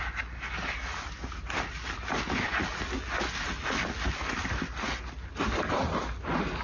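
Sponges squeezed and pressed by hand in a tub of sudsy rinse water, making faint wet squelches and crackling suds as a string of short, irregular crackles.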